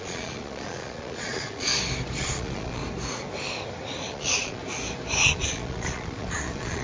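A baby's quick, breathy huffing, short puffs of breath about two a second at an uneven pace, a couple of them stronger about four and five seconds in.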